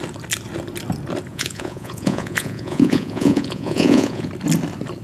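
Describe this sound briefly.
A person biting and chewing crunchy snack chips close to the microphone.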